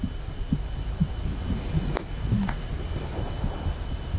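Crickets chirping in a quick, even pulse, about four chirps a second, over a low rumble. A single sharp click about two seconds in.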